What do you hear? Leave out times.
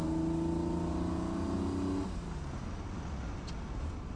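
BMW M30B35 3.5-litre straight-six on individual throttle bodies with a full exhaust, heard from inside the car, pulling hard through the gears.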